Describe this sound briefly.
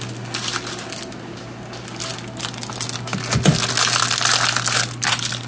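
Crinkly packaging being handled.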